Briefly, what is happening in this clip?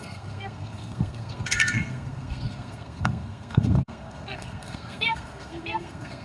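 Distant voice of a dog-agility handler calling to the dog outdoors, with short high chirping calls and a few sharp clicks.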